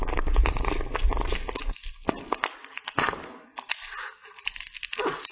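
A kitten chewing and licking raw meat: close, wet, clicking eating sounds, dense for about two seconds and then sparser, separate smacks.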